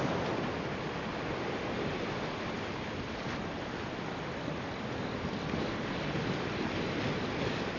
Jiayo, Ponso no Tao - sound of the waves
At the beach, sound of the waves
Zoom H2n MS +XY